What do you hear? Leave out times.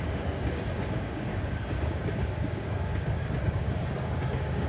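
CN manifest freight train rolling past, its cars rumbling steadily on the rails.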